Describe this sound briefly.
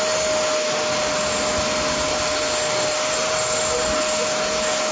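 Bissell SpotClean Turbo portable carpet cleaner running steadily with its suction hand tool rubbing back and forth over the carpet to lift a spill.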